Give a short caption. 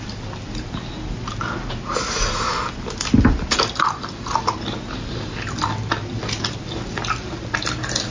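Close-miked eating of raw marinated shrimp: shells cracking and peeling under the fingers, with wet chewing and sucking. The sounds come as scattered clicks and short slurps.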